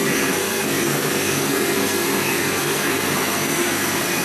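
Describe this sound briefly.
OMNI 1325 CNC router engraving a wooden board.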